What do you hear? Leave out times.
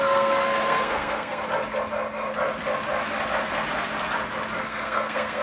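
Model passenger train running on the layout track with a steady rolling clatter.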